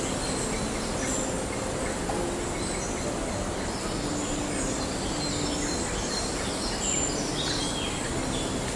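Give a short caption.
Tropical rainforest ambience: a steady hiss with scattered short bird chirps and a thin, steady high whine, and soft low held tones underneath.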